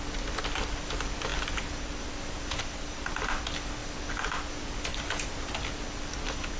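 Computer keyboard being typed on: short irregular runs of key clicks with brief pauses between them, over a faint steady hum.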